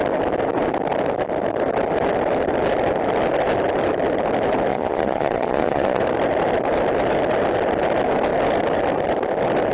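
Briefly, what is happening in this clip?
Tanarg flexwing microlight's engine and propeller running steadily at climb power just after take-off, heard with the airflow rushing over the open cockpit.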